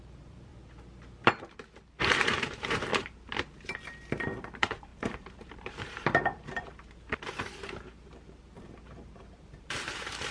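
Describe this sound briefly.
Plastic wrapping crinkling and rustling as bunches of bok choy are unwrapped.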